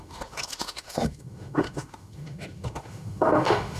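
Light clicks and taps of wristwatches on leather straps being handled and set down on a wooden table, then from about three and a half seconds in a louder rustling as hands dig into a black watch case.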